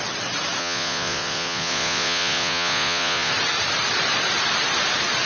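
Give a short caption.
Steady hiss of falling water, an even rush with no rhythm, and a couple of faint knocks.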